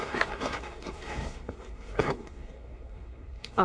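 Rustling and crinkling of a parcel's packaging being opened by hand, a quick run of rustles in the first second and a half and one more sharp rustle about two seconds in, then quieter.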